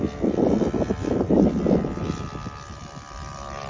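Four-stroke nitro engine of a radio-controlled Corsair model plane in flight, a steady drone. For about two seconds near the start, loud ragged noise close to the microphone covers it, then the engine drone comes through clearly again.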